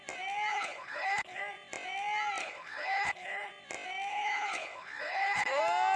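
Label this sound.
children shouting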